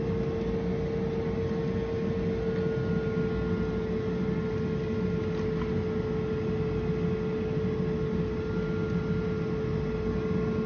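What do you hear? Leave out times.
Glowforge Pro laser cutter's fans running on after a cut: a steady fan hum with a constant whine.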